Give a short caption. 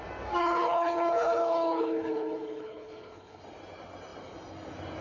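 Diesel passenger train's multi-note air horn sounding a series of long and short blasts, with the pitch of one blast falling as the train passes. A low engine rumble runs beneath.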